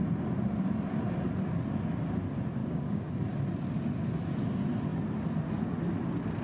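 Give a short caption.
Airbus A320 jet engines running as the airliner slows and taxis after landing.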